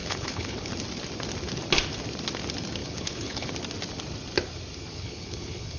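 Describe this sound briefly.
Wood fire burning, a steady crackle with scattered sharp pops from the logs.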